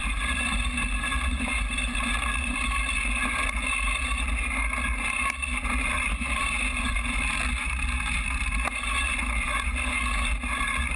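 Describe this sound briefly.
Steady wind buffeting and rumble on a bike-mounted action camera moving fast along a dirt forest trail, with tyre and trail noise mixed in.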